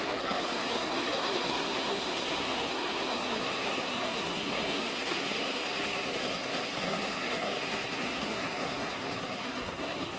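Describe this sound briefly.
Turbocharged LTZ T-40 tractor's diesel engine running steadily under load while its rear-mounted rotary tiller churns through soil.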